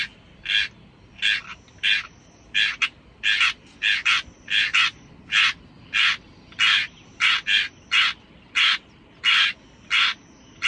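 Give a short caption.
A crow cawing over and over.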